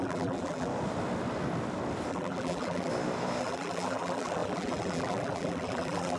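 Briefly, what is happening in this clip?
Turbine-converted de Havilland DHC-2 Beaver floatplane's turboprop: a high turbine whine over the propeller's drone.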